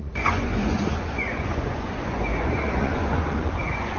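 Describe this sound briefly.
City street ambience: a faint hum.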